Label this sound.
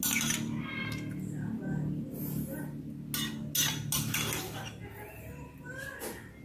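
spoon and bowl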